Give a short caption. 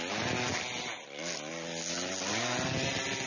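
Small engine of lawn power equipment running. Its pitch wavers.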